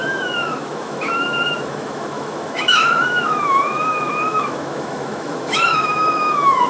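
A 50-day-old Munchkin kitten meowing four times in high-pitched mews: two short ones, then a long drawn-out one, then one that slides down in pitch at the end.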